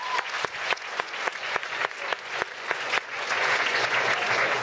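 A large audience applauding in a hall: many hands clapping, growing louder and denser about three seconds in.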